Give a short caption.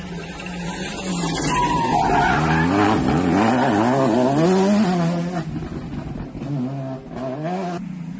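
Two rally cars go through a corner one after the other, at full racing speed. Each engine note rises and falls quickly as the driver lifts off and accelerates through the gears. Tyre noise can be heard as the cars slide across the loose surface.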